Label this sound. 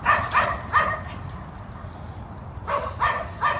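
dog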